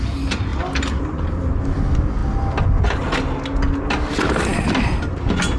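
Clattering and knocking from objects being handled, a string of short knocks with heavier thumps about three seconds in and near the end.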